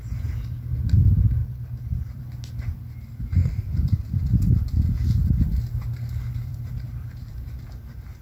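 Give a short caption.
A horse's hoofbeats in the soft sand footing of an outdoor arena as it is ridden along the rail.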